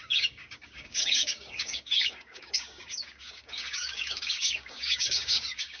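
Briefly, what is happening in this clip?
A flock of budgerigars chattering together, a dense stream of rapid warbling chirps and clicks.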